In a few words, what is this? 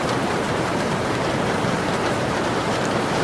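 rain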